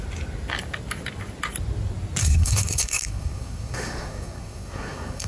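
Mostly near silence with scattered faint clicks. About two seconds in comes a brief rattle of lead pellets in a metal tin as one is picked out, followed by light handling clicks of a GAT air pistol being loaded.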